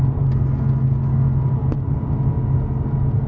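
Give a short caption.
Rolls-Royce Trent XWB-97 turbofan on an Airbus A350-1000 at takeoff thrust, heard inside the cabin: a steady deep rumble with a thin steady whine above it, through liftoff and the initial climb.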